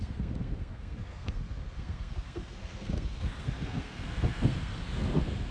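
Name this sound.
wind noise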